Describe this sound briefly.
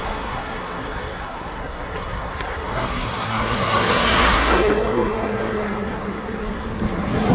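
Wind buffeting the microphone of a camera on a moving bicycle, a rough, uneven rumble.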